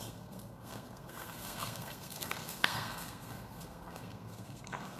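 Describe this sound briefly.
Scissors cutting through craft paper in many short, irregular snips as a shape is cut out along a drawn outline.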